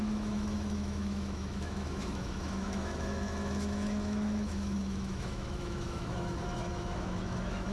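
Ford Escort Mexico rally car driven hard on gravel, heard from inside the cabin: the engine runs under heavy load, its note stepping up and down with throttle and gear changes, over a steady road rumble with small ticks of gravel hitting the car.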